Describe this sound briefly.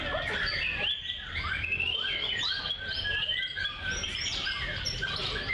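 White-rumped shamas (murai batu) singing in competition: a continuous, rapid stream of varied whistles, trills and chattering phrases, several caged birds overlapping, over a low background murmur.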